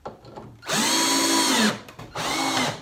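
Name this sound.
drill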